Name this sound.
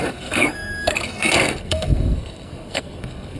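RC car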